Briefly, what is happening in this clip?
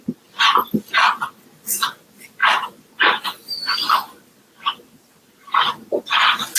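Slicker brush being worked through a Cavoodle's curly ear hair.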